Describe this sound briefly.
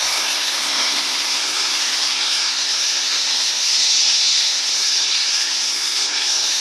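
Dry-ice blasting lance blowing compressed air and dry-ice pellets onto a metal car A/C compressor casing to strip the dirt off. It makes a loud, steady hiss with a constant hum underneath.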